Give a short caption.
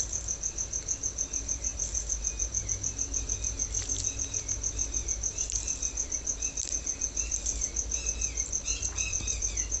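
A cricket chirping steadily in the background: a faint, high, rapidly pulsing trill that keeps an even beat.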